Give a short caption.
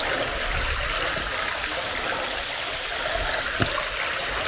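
Creek water rushing steadily, growing gradually louder, with scattered short knocks that fit footsteps on the track.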